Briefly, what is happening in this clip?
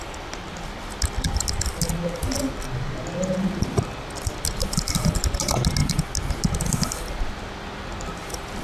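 Typing on a computer keyboard.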